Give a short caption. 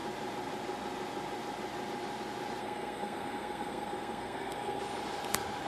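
Steady mechanical hum over a faint hiss.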